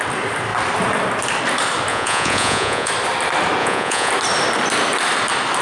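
Table tennis balls clicking off bats and table tops in quick, irregular succession, from rallies at several tables at once.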